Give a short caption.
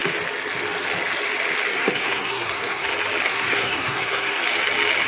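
Small whole potatoes sizzling in hot oil and spice paste in a non-stick pan as a spatula stirs them: a steady hiss of frying.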